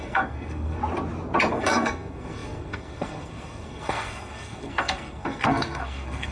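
Scattered metallic clunks and clicks as a log clamp on the bandsaw mill's steel bed is unscrewed and the bed is handled, with a few knocks spaced irregularly.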